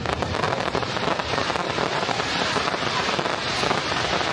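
Fireworks crackling: a dense, steady stream of small pops and crackles.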